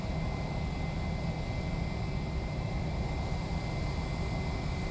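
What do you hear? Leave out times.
Steady jet aircraft engine noise: a constant low rumble with a thin, steady high whine, unchanging throughout.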